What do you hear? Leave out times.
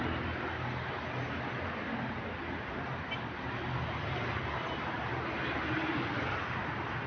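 Steady road traffic noise.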